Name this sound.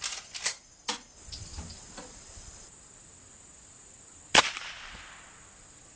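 rifle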